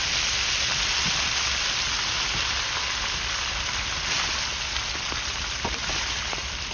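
Shrimp frying in hot oil in a wok, a faint, steady sizzle.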